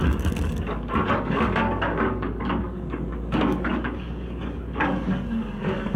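Excavator's diesel engine running steadily while its steel bucket scrapes and knocks against soil and rock in a narrow trench, in irregular strokes.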